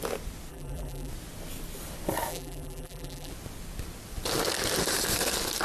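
Packaging crinkling and rustling as it is handled, starting about four seconds in after a few faint knocks.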